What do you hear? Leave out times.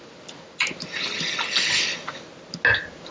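A person chewing and biting food close to the microphone: scattered short wet mouth clicks.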